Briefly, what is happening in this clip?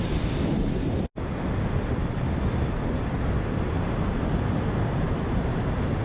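Surf washing over sand at the water's edge, with wind rumbling on the microphone.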